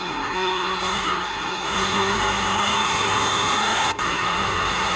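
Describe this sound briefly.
Onboard sound of a single-seater racing car's engine under full throttle.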